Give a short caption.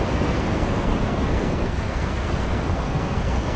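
Distant ocean surf washing onto a sandy beach under a light breeze.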